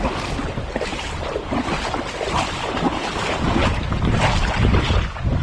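Wind buffeting the camera microphone as a low rumble, over water sloshing and splashing as someone wades through ankle-deep sea water. It gets louder a little past the middle.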